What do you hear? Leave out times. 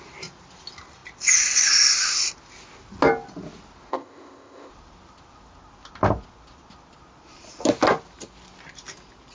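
Rubber O-ring and plastic coolant hose connector being worked onto a radiator's plastic end tank by hand.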